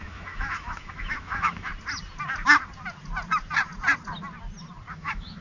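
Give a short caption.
A flock of geese calling, with many short, overlapping honks.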